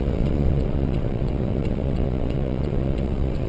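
Steady low road and engine noise heard inside the cabin of a 2011 Chrysler 200 cruising at highway speed, with faint light ticks at intervals.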